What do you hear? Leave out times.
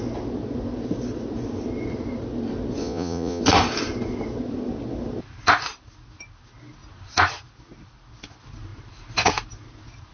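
Chef's knife cutting through grape tomatoes and knocking on a wooden cutting board.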